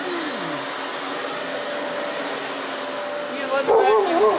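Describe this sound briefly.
Dyson upright vacuum cleaner running steadily on carpet.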